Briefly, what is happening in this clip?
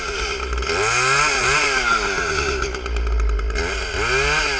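Echo two-stroke chainsaw cutting tree branches.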